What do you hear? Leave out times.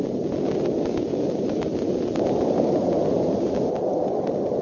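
Steady outdoor background rush picked up by the nest-cam microphone, with faint scattered ticks; no eagle calls.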